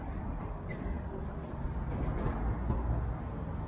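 Outdoor urban background noise: a steady low rumble of traffic that swells a little around the middle, with a few faint clicks.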